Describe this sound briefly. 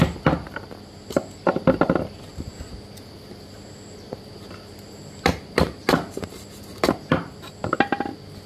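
Repeated chopping with a blade.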